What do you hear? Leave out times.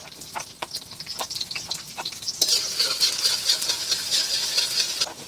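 Ingredients frying and sizzling in hot oil in a steel wok as they are stirred, with a metal slotted spatula scraping and clicking against the pan.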